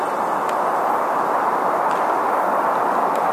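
Steady outdoor background noise: an even, low rush with a few faint ticks.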